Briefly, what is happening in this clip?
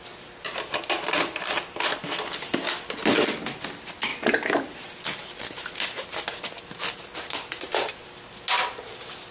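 Hands handling small plastic parts.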